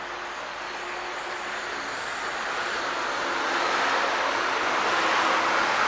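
A car passing on the road, its tyre and engine noise swelling as it comes closer, loudest about four and a half to five and a half seconds in.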